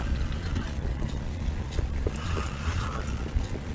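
Sticky lint roller rolling over a shedding rabbit's fur: a faint, soft rustle in a few short strokes, with a few light ticks.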